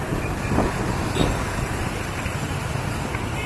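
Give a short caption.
Motorbike riding through traffic: a steady mix of its engine, road and wind noise on the microphone, and other vehicles around it.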